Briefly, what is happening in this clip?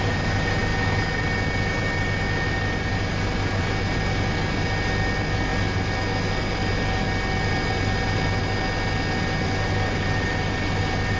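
Steady aircraft engine drone heard from inside the cabin, a constant rushing noise with several unchanging tones.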